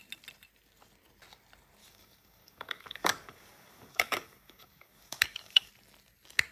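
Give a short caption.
Plastic toy egg halves and shape pieces clicking and knocking against each other and a plastic egg tray. The sharp clacks come in scattered clusters with short quiet gaps between.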